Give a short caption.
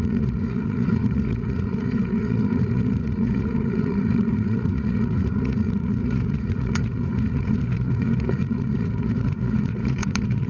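Steady low drone of riding along a bumpy sandy trail, holding an even pitch throughout, with scattered sharp knocks and rattles from the bumps.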